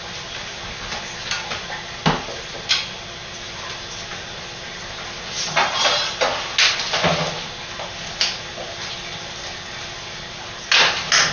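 Scattered knocks and clunks of soap bars and a long soap-log mold being handled on a table, with two louder knocks in quick succession about two-thirds of the way through.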